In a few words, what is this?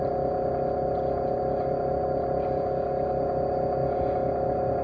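hum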